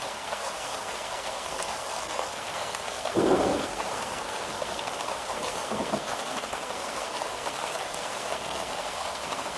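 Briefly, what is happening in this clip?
Steady rain falling.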